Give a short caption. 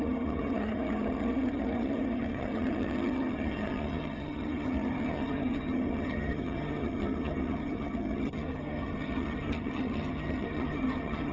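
Race truck's engine at racing speed, heard from inside the cab, loud throughout.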